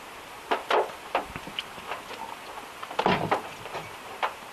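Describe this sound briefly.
Rainwater dripping from overhanging tree leaves onto the car roof, heard from inside the car as irregular single taps, sometimes a few close together, over a faint hiss of gentle rain.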